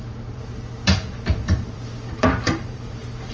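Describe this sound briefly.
Knocks, clacks and clatters of objects being handled while a desk and its drawers are searched: about ten short, sharp sounds in small clusters, over a low steady hum.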